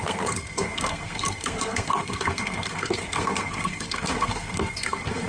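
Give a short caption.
Metal spoon stirring thick blended fruit juice in a mesh strainer: pulpy liquid sloshing and dripping through, with many small irregular clicks of the spoon, over a faint steady hum.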